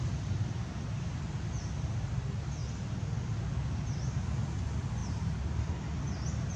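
A steady low rumble with a small bird's short high chirps repeating every second or so, and a single click near the end.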